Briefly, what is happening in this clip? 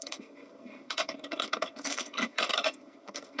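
Plastic Lego bricks clicking and rattling as they are handled, snapped together and set down on a wooden table, in irregular spells of small clicks with quieter gaps between.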